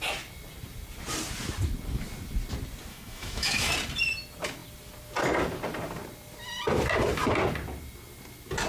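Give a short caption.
A door being handled: a series of knocks, thuds and rattles.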